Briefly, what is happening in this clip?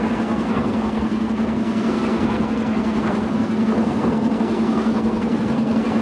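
Bamboo train (norry) running along the rails: its small engine drones at a steady pitch over a continuous rumble of wheels on the track.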